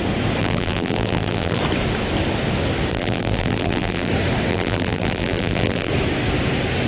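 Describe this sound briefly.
Steady rush of fast water pouring through a lake spillway inlet, a continuous even roar with no breaks.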